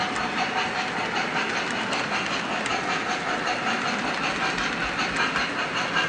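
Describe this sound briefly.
MTH model train rolling past: a steady rolling rumble with a rhythmic clicking beat, slowly fading as the train moves away.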